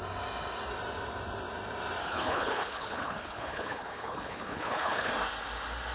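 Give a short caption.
Brazing torch flame hissing steadily as it heats a copper refrigerant-line joint on an air-conditioning compressor.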